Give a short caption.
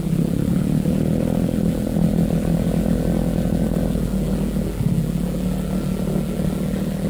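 Vespa automatic scooter's single-cylinder engine running steadily under way.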